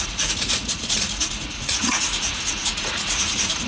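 Hobby servo motors tilting a ball-and-plate balancing platform, making rapid, irregular ticking ("suk suk suk") as they keep correcting the plate to hold the ball on its set point.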